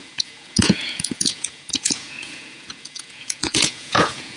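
Scattered sharp clicks of a computer mouse and keyboard, about a dozen over a few seconds, some in quick clusters, as code is pasted into an editor and the tests are run.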